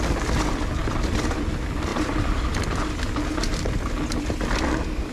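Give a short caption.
Transition mountain bike riding fast down a dirt singletrack: tyres rolling over dirt and roots, with frequent clicks and rattles from the chain and frame. A steady low rumble of wind on the camera's microphone runs underneath.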